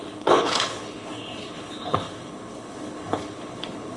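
Bitter gourd slices coated in spice masala being mixed by hand in a ceramic bowl: a sharp clatter about half a second in, then a few quieter clicks and soft squishing of the wet pieces.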